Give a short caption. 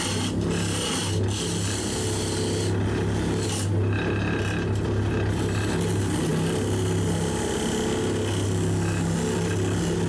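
Wood lathe running with a steady motor hum while a hand-held turning chisel scrapes and cuts the spinning wood.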